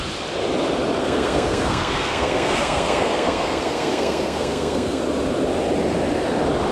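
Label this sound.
ocean surf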